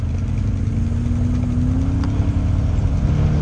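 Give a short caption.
Side-by-side UTV engines working up a rough dirt trail, the engine note rising and falling as the throttle is worked over the bumps.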